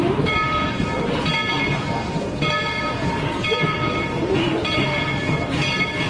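Locomotive bell ringing steadily, one ringing stroke about every second.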